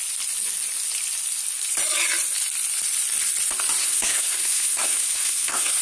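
Chopped onions and green chillies sizzling in hot oil in a metal kadai, just added to a tempering of mustard seeds, cumin, chana dal and curry leaves. A steady hiss of frying runs under short clicks and scrapes of a spatula stirring against the pan, one or two a second.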